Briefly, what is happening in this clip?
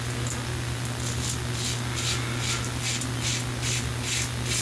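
Safety razor (Fine Accoutrements World's Finest Razor, a Gillette New-style design) scraping through lathered stubble on the first pass, a run of short, raspy strokes in uneven clusters. Under it runs a steady low hum.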